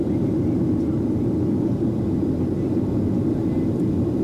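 Cabin noise of a Boeing 737-800 in flight: a steady low rumble from its CFM56 turbofan engines and rushing air.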